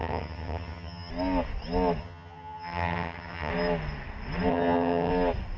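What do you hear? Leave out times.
A 3D-printed tricopter's motors and propellers in flight, their buzz surging and bending up and down in pitch as the throttle changes, over a thin steady high whine.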